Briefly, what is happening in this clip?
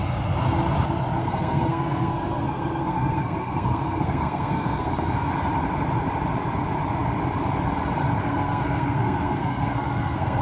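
Claas Lexion 660 combine harvesters running while harvesting grain.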